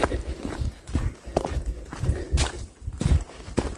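Footsteps of a person walking on a hiking trail, at a steady pace of about two steps a second.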